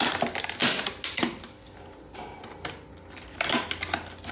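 A clear plastic fruit tub and its plastic bag crackling and clicking as hands handle them: a run of sharp clicks in the first second and a half, and another short cluster near the end.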